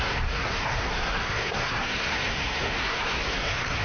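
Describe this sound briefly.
Ginger chicken gravy bubbling in a large pot over a wood fire: a steady hiss of small pops and crackles.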